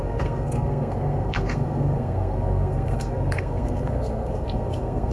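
Pomeranian puppy gnawing a hard round chew treat held in its paws: faint, irregular clicks and crunches of teeth on the treat over a low steady hum.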